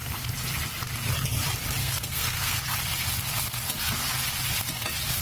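Sliced onions and green chillies sizzling in hot sesame oil in a stainless-steel kadai: a steady hiss with many small crackles. A metal spatula scrapes the pan as they are stirred.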